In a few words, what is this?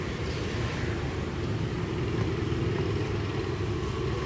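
traffic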